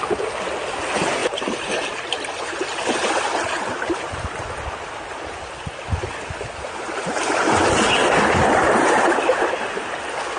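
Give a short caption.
Small sea waves lapping and washing against the rocks of a seawall.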